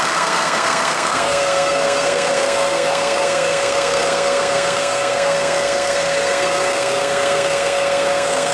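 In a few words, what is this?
vehicle engine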